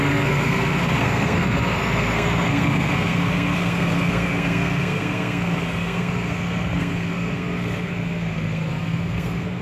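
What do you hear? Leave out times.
Diesel engine of an Isuzu Deca six-wheel dump truck running steadily as the loaded truck works across a muddy site.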